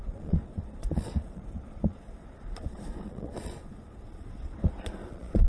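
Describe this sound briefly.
Irregular thuds and clunks as a stuck dirt bike is wrestled about on loose rock.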